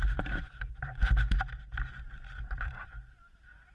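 Ski poles clattering and knocking close to a body-mounted action camera, over a heavy rumble of handling noise. It dies down about three seconds in.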